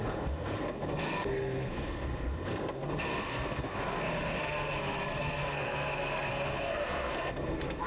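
Vehicle engine and driving noise heard from inside the cab while plowing through deep snow, steady and loud, with a smooth whine that drifts up and down in pitch through the middle.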